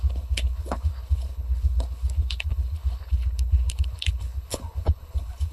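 Leatherette ear seal being stretched by hand onto the plastic ear cup of a David Clark ONE-X headset: irregular rubbing, creaking and sharp little clicks as the seal is worked over the cup's lip, over a steady low rumble.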